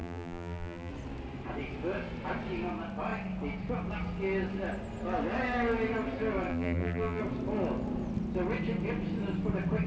Scarborough, UK - motorcycle road racing 2012 ...
750cc+ qualifying plus some commentary ... Ian Watson Spring Cup ... Olivers Mount ... Scarborough ... open lavalier mics either side of a furry table tennis bat used as a baffle ... grey breezy day ...
15 April 2012